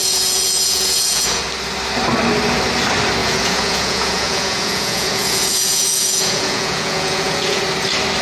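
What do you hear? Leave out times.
Heavy construction machinery working in a deep excavation pit.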